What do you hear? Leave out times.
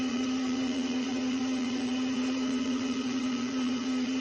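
Magic Bullet Mini Juicer MBJ50100AK, a small centrifugal juicer, running with a steady motor hum.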